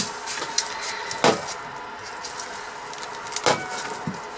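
Two sharp knocks about two seconds apart, with lighter taps between, from a wood-and-plastic soap cutter as a bar is cut from a cold-process soap log and handled.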